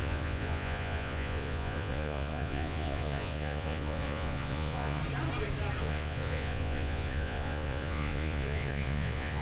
british motorcycle grand prix 2005 ... motogp qualifying ... one point stereo mic ... audio technica ... to minidisk ...